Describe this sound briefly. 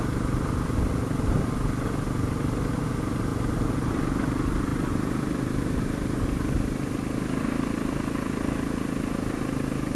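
Husaberg FE 570 dirt bike's single-cylinder four-stroke engine running under the rider, heard from a helmet camera.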